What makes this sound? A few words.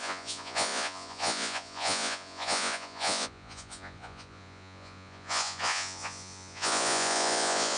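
airsoft gun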